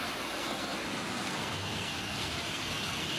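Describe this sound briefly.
A Shinkansen passing through the station at speed on slab track.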